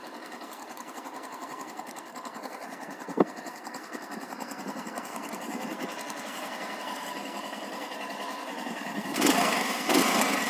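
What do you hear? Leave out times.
Suzuki XF650 Freewind's single-cylinder four-stroke engine idling.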